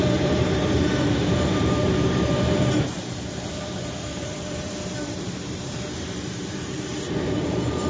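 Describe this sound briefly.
CNC router spindle running steadily with its tapered carving bit milling into a block of wood: a continuous machine noise with a steady whine.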